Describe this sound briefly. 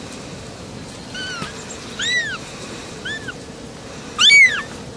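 Kittens mewing.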